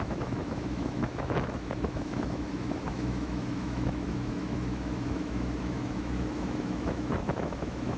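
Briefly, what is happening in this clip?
Small ferry boat's engine running steadily under way, with wind and the rush of the churning wake.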